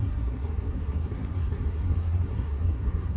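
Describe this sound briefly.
Air conditioner running: a steady hum with several constant tones over a low rumble.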